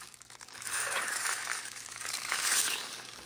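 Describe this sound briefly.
A mass of glass marbles and billiard balls rolling and clattering against one another down a pegboard chute and tumbling into a glass tank of water and water beads.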